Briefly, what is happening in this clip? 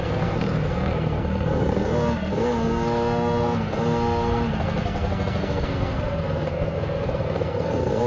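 KTM 50 SX Mini's 49 cc two-stroke single engine revving hard and easing off again and again as the bike is ridden round a dirt motocross track, its pitch climbing with each throttle opening and falling away between. Wind rushes over the microphone throughout.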